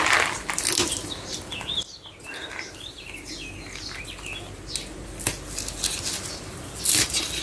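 Dill being picked by hand: stems tearing and leaves rustling in short strokes, loudest near the start and once near the end. Faint bird chirps in the middle.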